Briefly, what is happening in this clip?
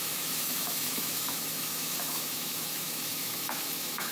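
Chopped tomatoes and whole spices sizzling in hot oil in a nonstick frying pan, stirred with a spatula that scrapes and taps the pan now and then.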